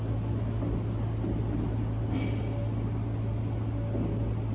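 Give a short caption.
Merseyrail Class 507 electric multiple unit pulling away from a station platform: a steady low electrical hum.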